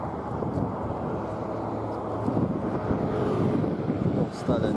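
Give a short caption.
Highway traffic passing close by.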